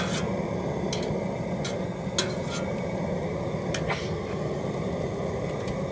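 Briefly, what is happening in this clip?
Steady low rumble of the crawfish boiler's propane burner running.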